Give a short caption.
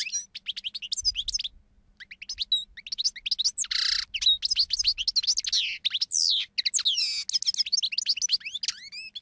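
A canary singing: long phrases of fast, high trills and chirps.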